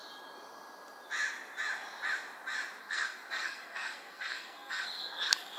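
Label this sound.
crow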